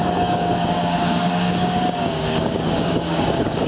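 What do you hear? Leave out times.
Velorex 16/350 three-wheeler's Jawa 350 cc two-stroke twin held at high revs while the single rear wheel spins in soft ploughed soil.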